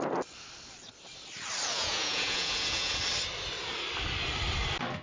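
Small corded circular saw cutting through rolled aluminium sheet: a brief cut right at the start, then about a second and a half in the blade bites with a falling whine that settles into a steady, loud, high-pitched cut. The cut stops about three and a half seconds in as the offcut comes free, the saw runs on more quietly, and a click comes near the end.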